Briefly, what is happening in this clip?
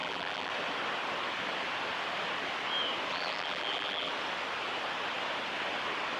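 Male blue-and-white flycatcher singing.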